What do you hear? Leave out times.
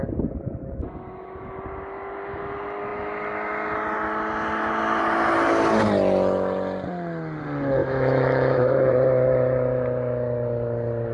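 Chevrolet Corsa 1.6 four-cylinder engine through a straight-through dual exhaust, accelerating hard through the gears. The note climbs, drops at each upshift, and climbs again.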